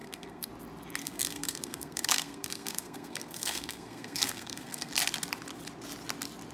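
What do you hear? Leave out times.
Foil Pokémon Hidden Fates booster pack wrapper being torn open and crinkled by hand.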